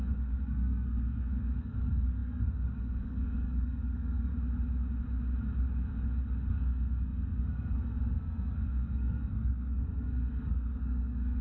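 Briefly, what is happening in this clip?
Vehicle driving steadily along a highway, picked up by a camera mounted low on the outside: a loud, unbroken low rumble of road, wind and engine noise.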